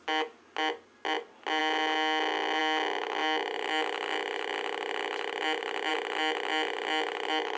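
Heathkit GD-1190 metal detector sounding its detection tone as a silver quarter is passed over the search coil: three short beeps, then a long buzzy tone that wavers and flutters.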